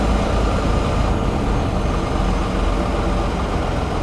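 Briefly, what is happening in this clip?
Semi-truck's diesel engine running slowly, a steady low rumble heard from inside the cab.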